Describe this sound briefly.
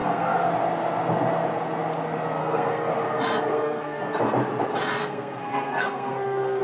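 JR East E233-series electric train running, heard from inside a motor car: steady rumble with the whine of the inverter and traction motors, whose tones drift slowly down in pitch.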